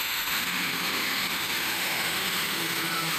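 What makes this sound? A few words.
power tool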